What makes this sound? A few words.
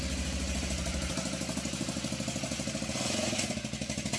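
ATV exhaust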